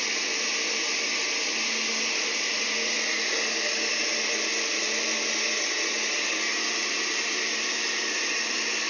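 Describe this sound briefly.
Electric kitchen blender running steadily at one speed, puréeing tomato, garlic and onion with water for a soup base.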